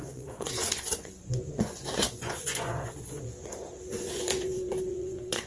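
Comic book in a clear plastic bag with a cardboard backing board being handled: faint rustling and crinkling of the plastic sleeve, with scattered light crackles.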